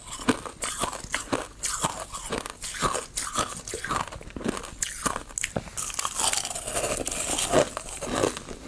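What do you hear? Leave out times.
Mouthfuls of crushed ice being chewed close to the microphone.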